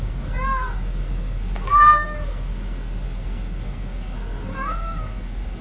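Domestic cat meowing three times, short calls that rise and fall in pitch, the second one the loudest.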